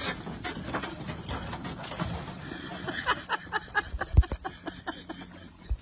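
Running footsteps and a dog's paws knocking on the wooden planks of a dock, in quick, irregular clicks that stop about four seconds in. A dull low thump follows shortly after.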